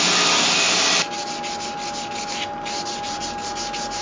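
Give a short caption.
Belt grinder running with a steady high hiss as a curved steel scabbard fitting is ground against its abrasive belt.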